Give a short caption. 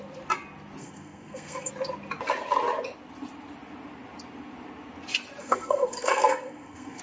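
Intermittent clinks and knocks of a cooking pot and utensils with small splashes of water, as washed pieces of green jackfruit are put into a pot of salted turmeric water to parboil.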